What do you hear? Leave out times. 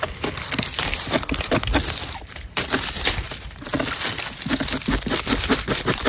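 A small knife scraping soil off the stem base of a porcini (Boletus edulis) in quick, scratchy strokes, with dry fallen leaves crinkling under the hands. The scraping comes in runs broken by a few short pauses.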